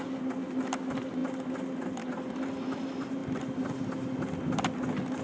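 A ridden scooter's motor running at a steady speed with a constant hum, over the rumble of its wheels on the path, with a few light clicks.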